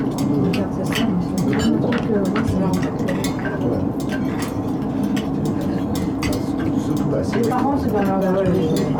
Centre Ville, Aix-en-Provence, Fr. - lunch murmur
murmur during lunch in a tent, rattling of a mobile heating
(Sony PCM D50)
Aix-en-Provence, France